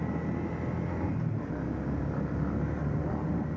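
Yamaha Sniper 150's single-cylinder four-stroke engine running steadily while the motorcycle cruises, mixed with wind and road noise.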